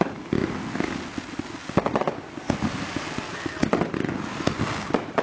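Consumer fireworks going off: an irregular run of sharp pops and crackles, bunched in clusters every second or so, over a continuous hiss of burning sparks.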